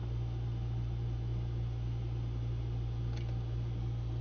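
Steady low hum of running machinery. A faint single click about three and a half seconds in, as a wire's pin is pushed home into a Deutsch connector.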